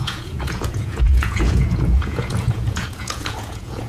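Close-miked chewing and wet mouth sounds of two people eating, with short clicks and scrapes of forks on plates. A dull low bump about a second in is the loudest sound.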